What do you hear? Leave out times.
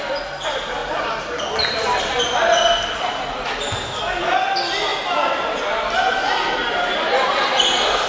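A basketball bouncing on a hardwood gym floor among the thuds and squeaks of play, under the continuous chatter and shouts of spectators echoing around a large hall.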